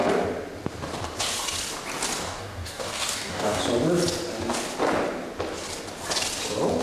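Bare feet shuffling and thudding on a training mat, several separate steps and landings, with a few short, indistinct voice sounds between them.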